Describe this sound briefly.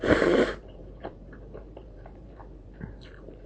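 Instant cup ramen being eaten.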